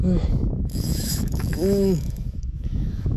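Spinning fishing reel ratcheting with rapid clicks as a hooked barramundi pulls against the bent rod, with a brief high hiss in the middle.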